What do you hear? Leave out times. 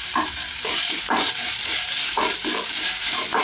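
Minced beef sizzling as it fries in a nonstick frying pan, stirred with a wooden spatula to work in tomato paste, the spatula scraping and tapping against the pan at irregular moments.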